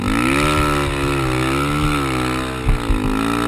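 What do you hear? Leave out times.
Off-road vehicle engine heard close up while riding over sand, revving hard and rising and falling in pitch through repeated throttle and gear changes.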